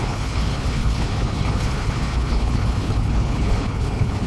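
A motor yacht's engines and stern propulsion running steadily while it manoeuvres stern-to at a quay, churning the water. The result is a continuous low drone under the wash of the water.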